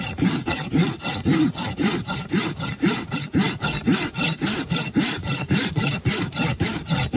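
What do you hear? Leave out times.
Farrier's rasp filing a horse's hoof wall in quick, repeated strokes while the hoof is being trimmed.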